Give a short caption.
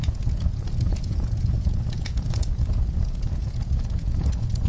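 Wood fire burning in a fireplace: a steady low rumble of flames with frequent sharp crackles and pops, a few of them louder than the rest.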